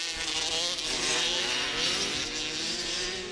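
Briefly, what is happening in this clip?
Several small 65 cc two-stroke youth motocross bikes racing together, their engines overlapping as they rev up and drop back again and again through the corners and straights.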